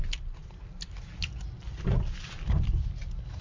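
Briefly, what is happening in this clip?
Four dull thumps among small clicks and ticks.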